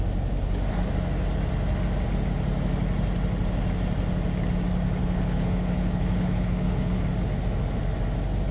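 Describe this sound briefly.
A car being driven: steady engine and road noise.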